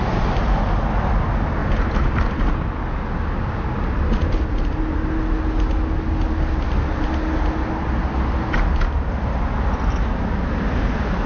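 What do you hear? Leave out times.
Steady road traffic on a city street, cars driving past, with a heavy low rumble throughout.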